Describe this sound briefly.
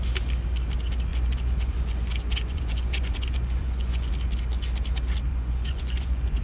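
Gun cleaner squirted over a metal filter screen and its screw, dripping and pattering into a metal can, with small metal clicks and taps as the parts are turned and handled. A steady low hum runs underneath.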